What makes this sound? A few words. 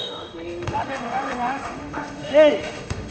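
whistle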